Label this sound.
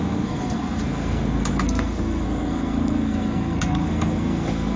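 wrench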